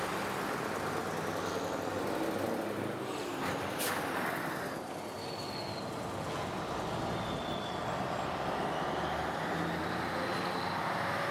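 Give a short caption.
Classic Scania trucks driving past one after another, their diesel engines swelling and fading as each one goes by. Two brief air hisses cut through.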